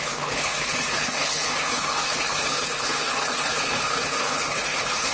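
Machinery of a bamboo-sawdust pellet line running steadily: a constant hum of electric motors and a fan, with a steady low tone under an even whirring noise.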